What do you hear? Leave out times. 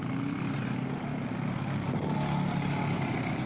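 Quad bike engines running and revving up and down as the ATVs work through mud and water.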